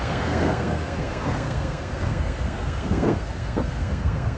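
Motorcycle engine running steadily at low street-riding speed, with wind noise on the microphone.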